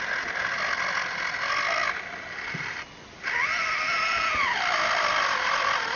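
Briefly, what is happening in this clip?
Six-wheel RC model truck's drive motor and gears whining as it crawls over rocks, the pitch rising and falling with the throttle.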